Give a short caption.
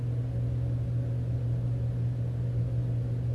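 Steady low hum with a faint hiss underneath: room tone.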